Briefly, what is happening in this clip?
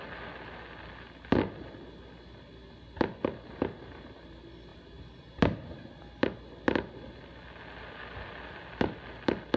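Aerial fireworks shells bursting overhead.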